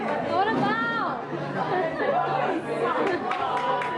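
Several people chattering over one another, with one high voice rising and falling in pitch about a second in.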